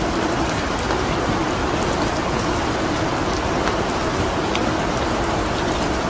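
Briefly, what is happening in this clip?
Steady rain sound with many scattered drops ticking, the masking track of a subliminal recording.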